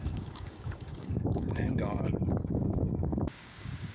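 Water sloshing and splashing around a hand as a bass is let go back into the river, with wind buffeting the microphone. The sound stops abruptly about three and a half seconds in.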